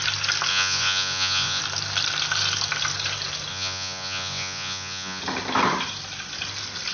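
Sliced onion sizzling in hot ghee in an aluminium pan, with potato chips frying in a second pan of oil: a dense, crackling hiss that eases off toward the middle. A single knock of a utensil on the pan comes about five and a half seconds in.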